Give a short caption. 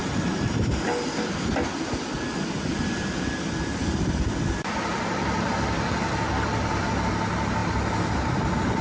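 Aluminium loading ramps clanking and knocking as they are laid and shifted on the concrete, over a steady machine hum.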